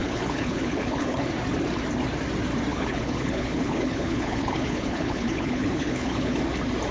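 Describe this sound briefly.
Steady running, trickling water, with a low hum underneath.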